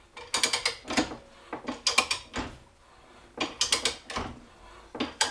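Ridgid ratcheting hand pipe threader being worked on steel pipe: the handle's pawl clicks in short quick runs, about one run a second, as the die is turned back and forth to cut the thread and break the chip.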